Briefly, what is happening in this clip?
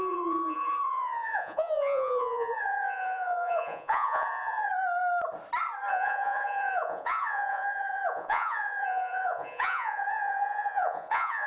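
Border terrier howling over and over, a long run of pitched howls that mostly slide down in pitch, with short breaks between them. The howling is set off by the telephone ringing.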